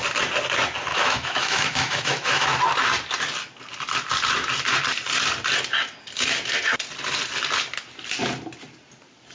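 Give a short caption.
Crisp lettuce being cut with a knife and pulled apart on a wooden cutting board, the leaves crunching and snapping.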